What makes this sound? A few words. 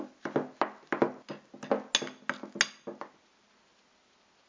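spoon stirring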